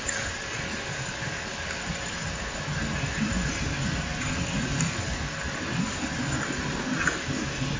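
Pencil strokes on a spiral-bound paper notebook, heard as an uneven low rubbing that grows somewhat louder about two and a half seconds in.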